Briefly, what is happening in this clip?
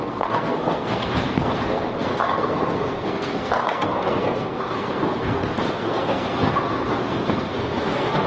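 Busy bowling center din: bowling balls rolling down the lanes and pins crashing across many lanes at once, a steady dense clatter with frequent sharp knocks.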